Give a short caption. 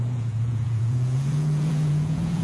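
V8 Toyota Landcruiser race truck's engine revving hard off-road, its pitch repeatedly rising and falling as the throttle is worked.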